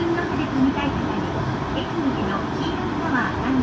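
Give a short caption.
Steady running noise inside the cabin of a Nippori-Toneri Liner 330-series rubber-tyred automated guideway train, with indistinct voices talking throughout.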